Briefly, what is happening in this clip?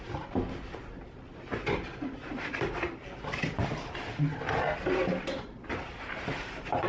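Packaging handled by hand: paper, cardboard and plastic wrap rustling and crinkling, with scattered taps and knocks.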